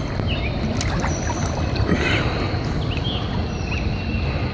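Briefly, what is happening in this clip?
Steady noise of a river flowing, with wind rumbling on the microphone.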